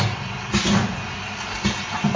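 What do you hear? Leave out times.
Automatic liquid sachet filling and sealing machine running.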